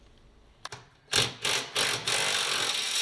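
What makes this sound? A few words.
power drill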